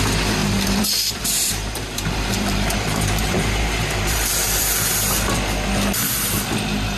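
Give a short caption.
Automatic wire crimping and connector housing assembly machine running, with repeated short hissing bursts and clicks from its moving parts.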